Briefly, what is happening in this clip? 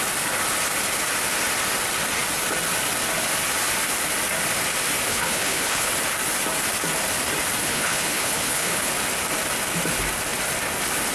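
Char koay teow (flat rice noodles, prawns and chives) sizzling steadily as it is stir-fried in a Lodge cast iron skillet, with a wooden spatula scraping and tossing through the noodles in scattered clicks.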